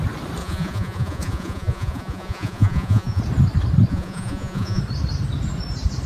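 Uneven low rumble of wind on the microphone. From about halfway through, a small songbird sings runs of quick, high-pitched repeated notes, with one short lower call near the start.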